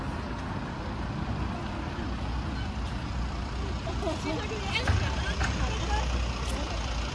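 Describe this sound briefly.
Highway traffic heard from a moving bicycle: a steady low rumble with passing vehicles.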